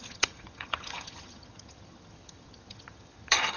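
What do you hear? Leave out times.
Metal spoon stirring and scooping food in a cast-iron pot, with soft scraping and rustling of the food.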